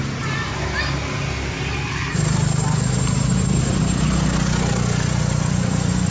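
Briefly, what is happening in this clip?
Outdoor roadside ambience.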